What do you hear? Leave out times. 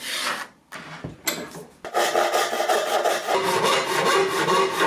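Hand tools working a cherry-wood board: quick rasping strokes of a metal hand plane and an edge tool against the wood, in runs broken by brief pauses.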